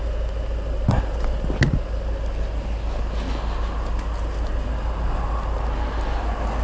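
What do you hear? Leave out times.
Petrol station fuel pump running steadily with a low hum and a faint even tone while the tank is filled, with a few sharp clicks.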